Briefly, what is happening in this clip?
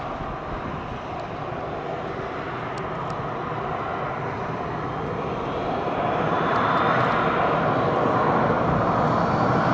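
Boeing 737-800's twin CFM56-7B turbofan engines running.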